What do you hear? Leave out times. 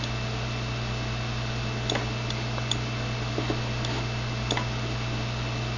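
Irregular computer mouse clicks, sharp and short, over a steady low electrical hum with a faint high whine.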